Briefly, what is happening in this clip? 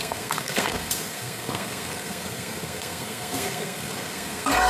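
Crinkling and rustling of handled packaging with a few light clicks.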